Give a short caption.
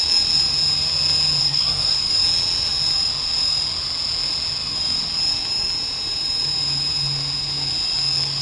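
Micro electric RC helicopter in flight: a steady high-pitched motor whine that wavers slightly in pitch as the throttle changes, with a lower rotor hum under it.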